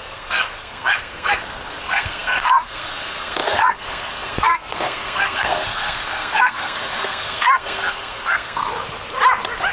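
Small dog barking over and over in short, high-pitched yips, about one a second, a few louder than the rest.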